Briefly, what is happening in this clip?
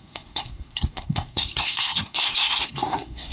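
Sketchbook paper being handled and its page turned: scattered light taps and clicks.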